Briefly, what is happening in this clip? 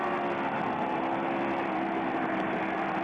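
Onboard sound of a sport motorcycle lapping a race track: the engine runs hard, its pitch drifting up and down with throttle through the corners, under a steady rush of wind.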